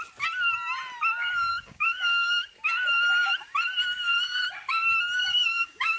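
A schnauzer whining and crying in a rapid string of high-pitched cries, each under a second and starting with a quick upward slide. It is the sound of a dog overwhelmed with excitement at greeting its owner after a long absence.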